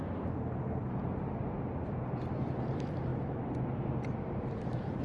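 Steady outdoor rumbling noise with a low hum underneath and a few faint clicks.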